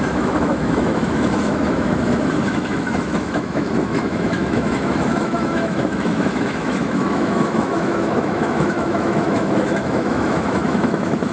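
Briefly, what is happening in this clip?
Trains passing at close range: the steady rolling noise of steel wheels on rail with clickety-clack over the rail joints, from a freight train of tank wagons and an electric multiple unit going by.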